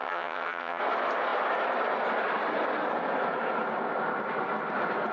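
Jet noise from a nine-ship formation of Frecce Tricolori Aermacchi MB-339 jet trainers passing overhead: a loud, steady rushing sound with no clear pitch.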